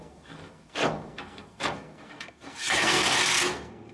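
Tin snips cutting the sheet-steel side panel of a furnace: three sharp metallic snips about a second apart, each ringing briefly. About three seconds in, a cordless impact driver runs for just under a second, driving a quarter-inch screw to fasten the filter cabinet to the furnace.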